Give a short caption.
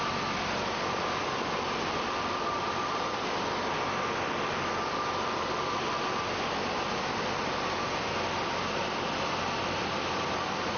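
Cabin noise of a single-engine light aircraft: the piston engine and propeller drone loud and steady as the plane lines up on approach to the runway. A high tone in the drone slowly drops in pitch over the last part.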